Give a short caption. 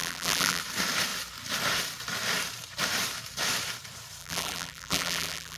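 A bundled dry-grass broom sweeping dry leaves over bare earth.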